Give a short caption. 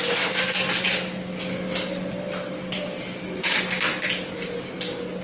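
Plastic piping bag crinkling with light clicks as it is squeezed and handled while piping, coming in scattered clusters over a steady low hum.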